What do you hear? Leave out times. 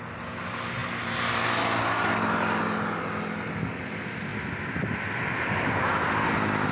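Two motor vehicles passing by.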